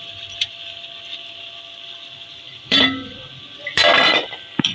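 Oil sizzling steadily as small besan (gram-flour) fritters deep-fry. About three seconds in, a metal wire skimmer clanks against the pan with a short ring. About a second later a skimmer-load of fried fritters is tipped into a bowl with a clatter, followed by a few small clicks.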